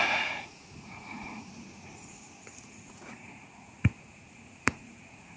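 A hiker's short breathy exhale, then faint quiet broken by two sharp clicks about three and a half and four and a half seconds in.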